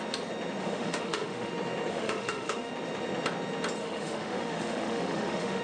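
Power forging hammer striking a red-hot steel bar on its anvil die, drawing it out to a point: a dense, continuous pounding clatter with sharp metallic knocks at irregular intervals.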